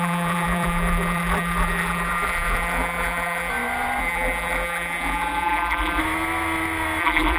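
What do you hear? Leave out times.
Honda CBR1000RR's inline-four engine through a full Akrapovic exhaust, running on track.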